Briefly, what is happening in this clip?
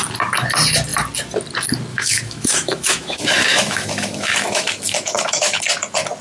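A crisp moong papad chewed close to the microphone, a dense run of crackly crunches with wet mouth sounds. Fingers mix rice on a plate at the same time.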